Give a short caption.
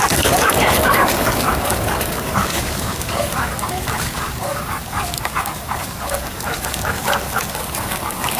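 A pack of dogs in an outdoor dog run: occasional barks and yips over the crunch of paws and footsteps on wood chips.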